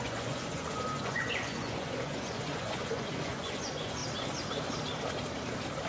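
Steady rushing noise with a few short bird chirps over it: one rising chirp about a second in, and a quick run of high chirps around three and a half to four and a half seconds in.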